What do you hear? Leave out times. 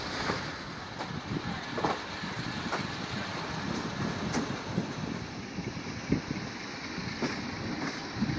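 Passenger train running on the rails: a steady wheel-and-track rumble with scattered sharp clicks from the rail joints.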